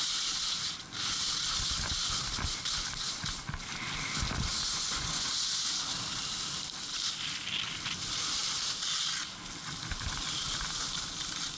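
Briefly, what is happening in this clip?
Skis hissing and scraping over packed snow during a fast descent, the hiss swelling in surges as the skier turns. Low rumbles of wind buffeting the microphone come and go underneath.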